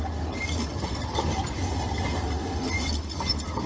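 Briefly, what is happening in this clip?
A tram running on its rails: a steady low rumble with scattered metallic clinks and brief high squeaks from the wheels and track.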